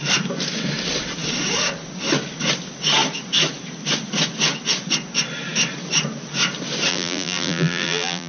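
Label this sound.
brush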